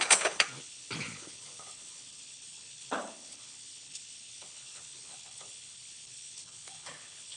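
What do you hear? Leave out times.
Hand tools clinking against steel suspension parts as a ball-joint castle nut is turned and a cotter pin is fitted with pliers.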